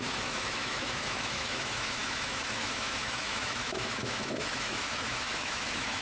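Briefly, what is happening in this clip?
Chicken wings in a flour coating deep-frying in a pot of hot oil: a steady, even sizzle, with a few faint knocks. The wings are being left untouched so the flour coating can set.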